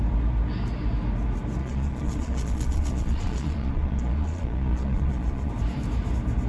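Black fine-tooth comb scratching along a flaky scalp to lift dandruff: a continuous run of small, fine scratchy ticks over a low steady rumble.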